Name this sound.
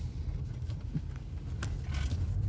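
car interior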